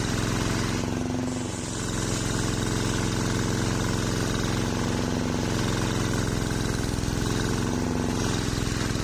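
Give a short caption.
Homemade table circular saw ripping a waru log lengthwise: a steady machine drone with the blade's whine.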